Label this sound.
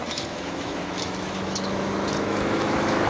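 engine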